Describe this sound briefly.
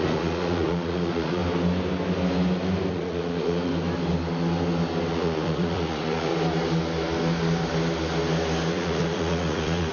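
Speedway motorcycles, 500 cc single-cylinder methanol-burning racing engines, running flat out together as four riders lap the track. A loud, steady blend of several engine notes at once, with no let-up.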